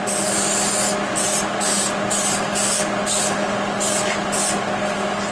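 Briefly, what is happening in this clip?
MIG welder humming steadily, with several short hissing bursts.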